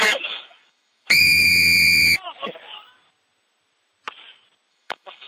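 Referee's whistle blown once, a single steady blast about a second long, stopping play. Brief speech comes before and after it, and a few short clicks come near the end.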